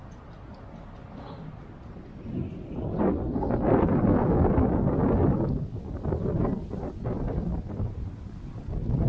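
Wind gusting on the microphone: a low rumble at first, then a loud gust about two seconds in that swells and eases unevenly through the rest.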